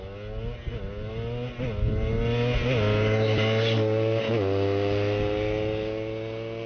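Suzuki JR80 two-stroke dirt bike accelerating past, its engine note climbing and dropping back at each of several upshifts. It is loudest as it passes close by, about four seconds in, then holds a steadier, fading note as it moves away.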